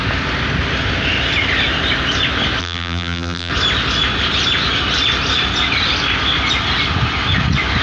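Small birds chirping in quick, busy runs from about one and a half seconds in, over a steady background noise. There are a few low thuds near the end.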